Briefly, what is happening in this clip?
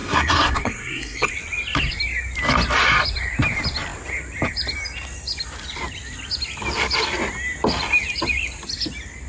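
Small birds chirping and twittering throughout.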